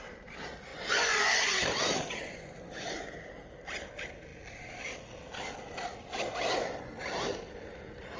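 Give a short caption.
Arrma Talion brushless electric RC truggy driven hard on a dirt track. Its motor whines up and down in repeated bursts.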